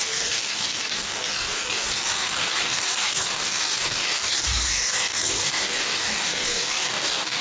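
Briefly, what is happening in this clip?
Masala-coated chicken pieces deep-frying in hot oil in a kadai: a dense, steady crackling sizzle as more pieces are dropped into the bubbling oil.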